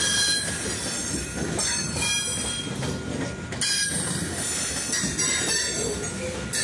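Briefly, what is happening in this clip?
Freight train of covered hopper cars rolling past with a steady rumble and clatter of steel wheels on rail, and high-pitched wheel squeal that comes and goes many times.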